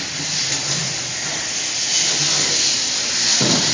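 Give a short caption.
A steady hiss.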